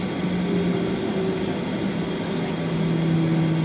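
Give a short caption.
Steady cabin noise of a Boeing 737-900ER taxiing, heard from inside the cabin: the CFM56 jet engines at idle and the air-conditioning hiss.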